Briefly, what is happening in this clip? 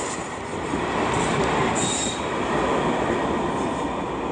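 CAF Urbos low-floor tram passing close by.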